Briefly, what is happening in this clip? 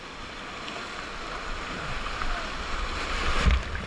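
Whitewater rapids rushing steadily around a kayak, heard close up. A few sharp knocks cut through.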